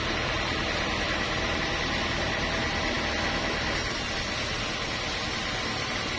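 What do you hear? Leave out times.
Band sawmill blade cutting lengthwise through a teak beam: a steady rush of the cut with a constant high whine from the running band saw.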